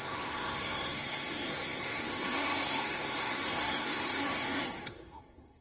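Conair handheld hair dryer running steadily, blowing hot air into a refrigerator's vent holes to melt ice built up around the cooling fan. About five seconds in it is switched off and its motor winds down with a falling whine.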